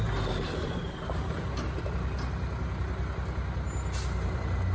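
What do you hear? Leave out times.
International 10-ton dump truck's diesel engine running while the hydraulic hoist raises the loaded dump bed.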